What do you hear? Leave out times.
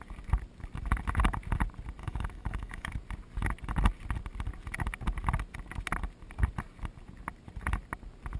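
Mountain bike riding over a rough, rocky gravel trail: tyres crunching and the bike rattling, with frequent irregular knocks and jolts over a low rumble of wind on the microphone.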